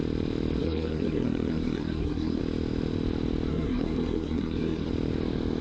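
ZS190 Grom-clone motorcycle's engine running steadily at cruising speed, its pitch held level, over a rough rumble of wind and road noise.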